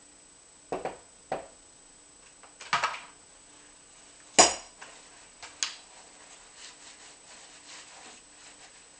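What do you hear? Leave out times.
Small metal and plastic paintball-marker parts clicking and knocking against each other and the tabletop as they are handled and set down: about a dozen separate knocks.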